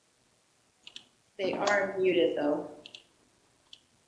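A person's voice says a brief, soft phrase of about a second and a half, a little past the middle. A couple of faint clicks come just before and just after it.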